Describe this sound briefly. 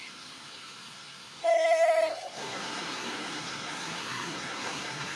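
Riding on the train behind the 1887 Beyer Peacock L&Y Class 25 0-6-0 steam locomotive No. 52044, with a steady rumble of wheels on the rails until a sudden cut.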